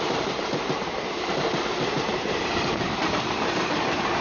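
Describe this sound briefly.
Indian Railways train passing at speed.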